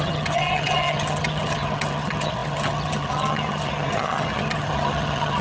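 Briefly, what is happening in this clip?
Horses' hoofbeats on a soft dirt arena as they walk and trot, with voices speaking now and then over a steady low hum.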